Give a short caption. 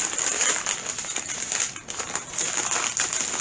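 Plastic packaging of a diamond-painting kit, small bags of drills, rustling and crinkling in irregular spells as it is handled and packed away.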